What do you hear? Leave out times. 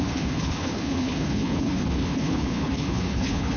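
Eggs frying in oil on a large flat iron griddle, sizzling with small spattering crackles, over a steady low rumble.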